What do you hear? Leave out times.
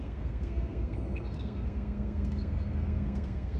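Street traffic noise: a steady low rumble.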